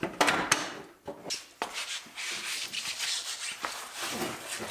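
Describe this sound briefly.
A car's front fender being handled and fitted against the body.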